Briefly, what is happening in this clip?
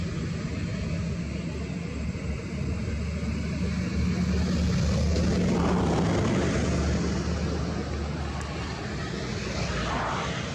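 Motor engine noise: a steady low drone, with louder swells of noise passing by several times.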